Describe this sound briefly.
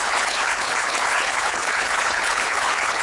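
An audience and panel in a theater applauding steadily, many hands clapping together.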